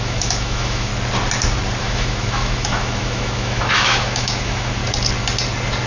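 Scattered sharp computer mouse clicks, some in quick pairs, over a steady low electrical hum, with a short rustle about three and a half seconds in.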